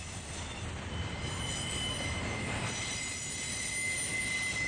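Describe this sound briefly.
Double-stack container well cars of a Union Pacific freight train rolling past: a steady, loud rumble of steel wheels on rail, with several thin, high steady squeals from the wheels over it.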